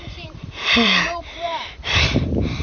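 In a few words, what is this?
human sigh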